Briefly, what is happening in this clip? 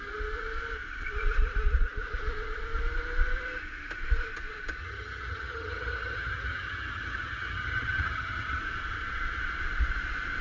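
Electric go-kart's motor whining, its pitch climbing again and again as the kart accelerates out of corners, over a steady higher whine and a low rumble.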